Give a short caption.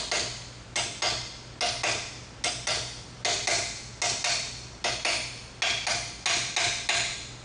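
Brass hammer tapping a connecting rod cap onto its rod on an aircraft-engine crankshaft, persuading the stubborn cap to seat over its bearing.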